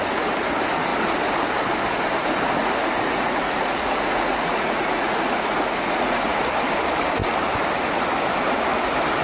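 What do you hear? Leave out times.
Wümme river rapids: fast river water rushing and splashing in a steady, unbroken hiss.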